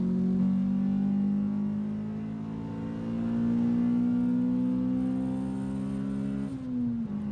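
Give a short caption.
Honda B16A2 1.6-litre DOHC VTEC four-cylinder, with a Spec-D Tuning cat-back exhaust, heard from inside the 1999 Civic Si's cabin on the highway.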